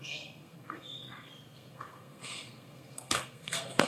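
Table tennis ball struck by bat and bouncing on the table as a rally starts: a few faint taps, then a sharp click about three seconds in and another, louder, at the end, in an otherwise quiet hall.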